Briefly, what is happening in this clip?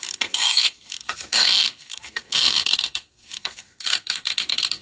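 Glow plug grinding in the cylinder head's threads as it is unscrewed with a ratchet from a Kia 1.6 CRDi D4FB diesel engine, in short irregular bursts.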